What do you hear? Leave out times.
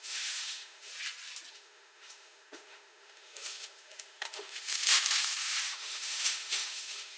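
A bag and its contents being handled, crinkling and rustling in several bursts.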